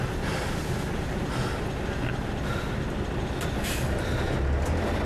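Bus engine running with a steady low rumble, with a couple of sharp clicks about two-thirds of the way through; the rumble gets louder near the end.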